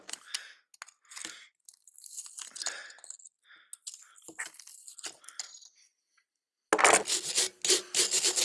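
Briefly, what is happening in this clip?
Pliers working a screw out of a rusty antique flat iron's wooden handle, with scattered clicks and scrapes.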